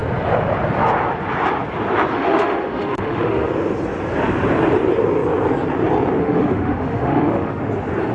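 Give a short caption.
F-16 fighter's jet engine noise during a display flight: loud and continuous, swelling and fading as the jet manoeuvres.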